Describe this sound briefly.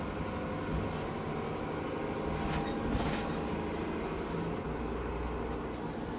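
Inside the upper deck of a Transbus ALX400-bodied Dennis Trident double-decker bus on the move: engine and drivetrain running steadily, with a whine that glides up and down in pitch and a few sharp knocks and rattles.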